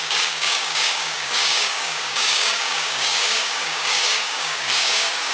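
Chevrolet Opala naturally aspirated straight-six engine being revved by hand at the throttle, in repeated short blips that rise and fall in pitch.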